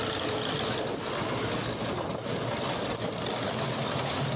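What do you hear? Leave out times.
Bobcat T450 compact track loader's 61 hp Doosan diesel engine running steadily at working speed as the machine raises its bucket and drives on its rubber tracks.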